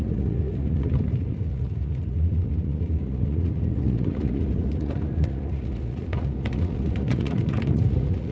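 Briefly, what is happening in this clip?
Steady low rumble inside a moving car on rain-wet roads, from the engine and the tyres on wet tarmac, with rain falling on the car.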